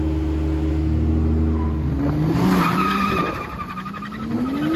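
A 2JZ-swapped Nissan 200SX S14.5 drift car: its engine idles steadily for about two seconds, then revs up with rising pitch as the car slides sideways, tyres skidding and squealing.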